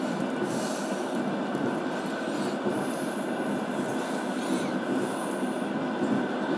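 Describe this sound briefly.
Passenger train running at speed, heard from inside the carriage.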